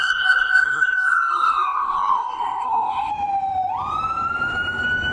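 Fire engine siren wailing: the pitch holds high, slides slowly down over about three seconds, then climbs quickly back up about four seconds in and holds again.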